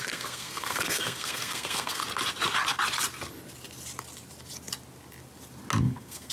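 Paper cards and a thin cardboard box rustling and scraping with small taps as the warranty card and leaflets are handled and pulled out, busiest in the first half. About five and a half seconds in, a person gives a short murmured 'hm'.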